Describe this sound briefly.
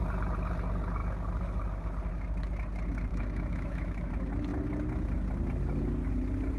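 Motorboat engine running close by at low speed.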